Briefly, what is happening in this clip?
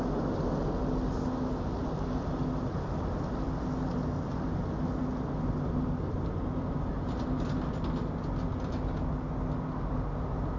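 Semi truck's diesel engine idling steadily.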